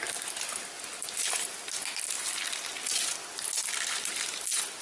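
Hands kneading and pulling stringy, freshly activated glue slime in a plastic bowl: faint, irregular sticky clicks and crackles as it pulls apart.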